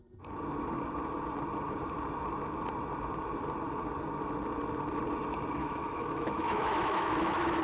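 Car engine and road noise heard from inside a moving car's cabin in traffic. It cuts in abruptly about half a second in, runs steadily, and swells louder near the end.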